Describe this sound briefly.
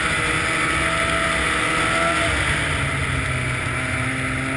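Snowmobile engine running while riding, its pitch repeatedly rising and falling with the throttle, over a steady hiss.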